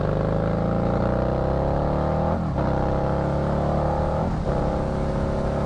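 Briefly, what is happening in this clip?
2008 Harley-Davidson Night Rod Special's liquid-cooled V-twin engine pulling under acceleration.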